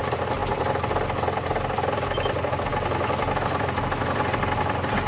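Small fishing boat's engine idling steadily, a low even hum with a regular pulse.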